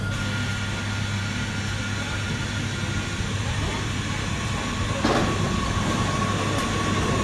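Bombardier AGC bi-mode railcar pulling slowly into the platform, with a steady low drone and a thin high whine. About five seconds in there is a clank, and the whine comes back at a lower pitch.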